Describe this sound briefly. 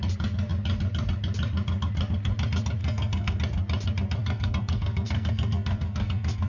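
1997 Honda VT1100 Shadow's V-twin engine idling steadily, a fast even pulse of exhaust beats through its chrome pipes.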